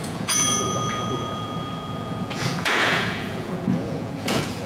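A bell struck once about half a second in, ringing on for about two seconds. Just under three seconds in comes a loud sharp hit that dies away quickly, followed by two lighter knocks near the end.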